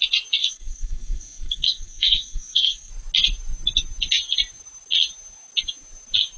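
Slow, uneven typing on a computer keyboard: faint single keystroke clicks, about two or three a second, with short pauses between them.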